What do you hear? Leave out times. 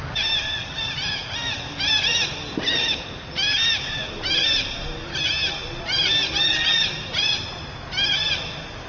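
Rapid, repeated high-pitched animal calls.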